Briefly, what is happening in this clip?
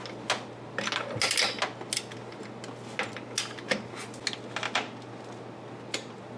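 Irregular sharp clicks of a socket wrench being worked on a harmonic balancer bolt as it is tightened, some coming in quick clusters, over a faint steady hum.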